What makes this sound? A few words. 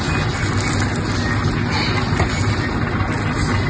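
room tone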